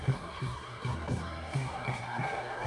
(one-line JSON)
{"title": "St. James's, London, UK - This Presidency Will Not Stand", "date": "2017-01-21 13:00:00", "description": "This is a recording of one of the chants sung on the Women's March on 21st January 2017, where many of us gathered - 100,000 or so according to the estimates - to protest against the threats to human rights and equality posed by the new US President. Recording cut short because once I joined in with the chanting, the audio got very peaky!", "latitude": "51.51", "longitude": "-0.14", "altitude": "31", "timezone": "GMT+1"}